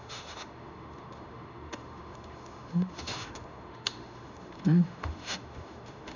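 A person chewing a mouthful of food with the mouth closed, with small scattered clicks. Two short hummed "mmm"s come about three and five seconds in.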